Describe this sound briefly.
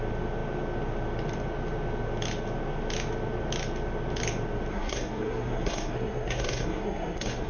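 Screwdriver driving self-tapping screws into a plastic RC gearbox housing.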